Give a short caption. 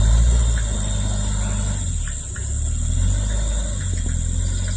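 Daihatsu Terios small 4WD's engine running at low speed as it crawls away over a rutted mud track, a steady low rumble. A steady high insect drone runs underneath.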